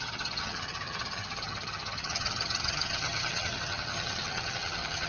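Farmtrac tractor's diesel engine running steadily under load while towing a second tractor out of deep mud, with an even low knocking rumble that gets a little louder about one and a half seconds in.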